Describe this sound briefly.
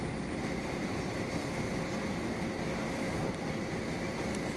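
Steady cabin noise of an Airbus A350-900 airliner in descent: an even low rumble of airflow and the Rolls-Royce Trent XWB engines, with a faint high whine throughout.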